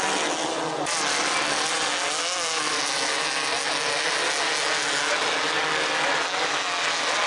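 Engines of several 1600cc off-road race buggies racing around the dirt track, their pitch rising and falling as they accelerate and back off, over a steady rush of noise.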